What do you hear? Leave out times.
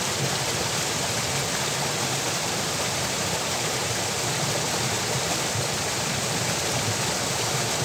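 Steady rush of water flowing along an irrigation channel and out through a culvert, an even noise with no breaks.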